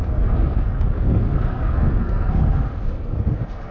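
Wind buffeting the microphone and road rumble while riding a Begode A2 electric unicycle, with a faint whine from its hub motor that rises and falls slightly.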